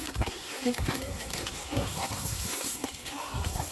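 Indistinct voices and short animal calls from dogs trotting along with a group on a trail, over scattered footsteps and clicks.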